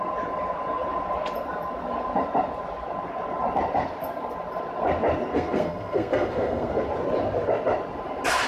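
Electric local train running, heard from just behind the driver's cab: a steady running rumble with the wheels clattering irregularly over rail joints and points, and one louder, sharper clank near the end. A faint steady high tone runs underneath.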